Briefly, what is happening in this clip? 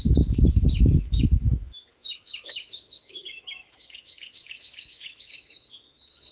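Small songbirds singing short, repeated high chirping trills throughout, with several bursts of low rumbling noise in between.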